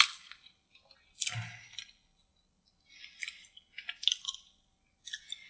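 Close-miked wet clicks and soft sticky crackles: a sharp mouth click near the start, then, in three short clusters, fingers picking a sauce-coated deviled prawn off the plate.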